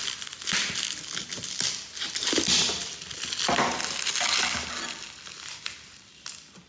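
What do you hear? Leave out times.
Plastic wrap and packing tape on a cardboard box crinkling and tearing as they are slit with a blade and pulled off, with irregular rustles and sharp clicks.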